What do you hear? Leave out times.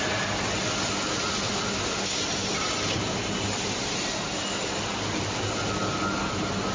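Orbital horizontal stretch-wrapping machine running: the film ring turning around a long profile as it feeds along a roller conveyor. It makes a steady mechanical running noise with a low hum and occasional brief squeaks.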